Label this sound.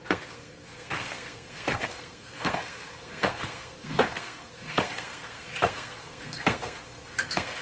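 battle rope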